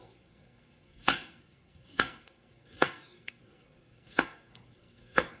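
Knife dicing an apple on a cutting board: five sharp knocks of the blade against the board, about a second apart, beginning a little over half a second in.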